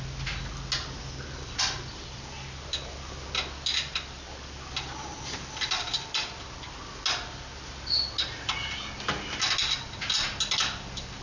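Irregular metallic clicks and clinks of hand tools on metal parts in a car's engine bay during an alternator change, some coming in quick little runs, over a steady low hum.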